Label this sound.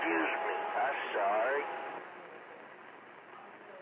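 CB radio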